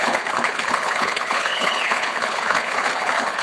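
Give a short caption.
Theatre audience applauding steadily, a dense crowd of hands clapping.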